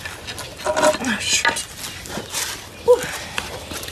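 Wooden boards and bricks being shifted and set down on asphalt: scattered knocks and clacks, with one sharp knock about one and a half seconds in.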